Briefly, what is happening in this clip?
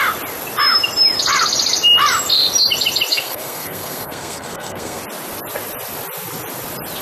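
Outdoor nature ambience fading in: a steady high insect buzz under birdsong.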